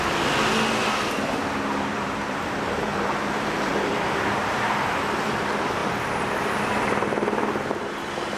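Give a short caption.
Steady city road traffic: cars and taxis running past, a continuous mix of engine hum and tyre noise.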